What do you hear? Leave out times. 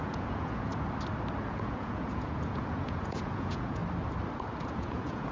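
Tennis rally on a hard court.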